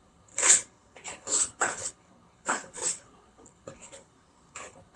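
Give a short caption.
Hands mixing and squeezing wet, sticky bread dough in a glass bowl.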